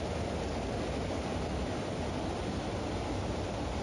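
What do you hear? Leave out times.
Steady rush of a fast river pouring over boulders and small rapids.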